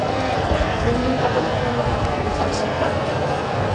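Crowd chatter: many people talking at once in a steady, even hubbub, over a low rumble.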